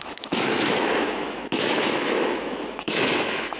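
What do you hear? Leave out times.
Aerial firework shells bursting one after another: about seven sharp bangs, each trailing off in a rumbling echo.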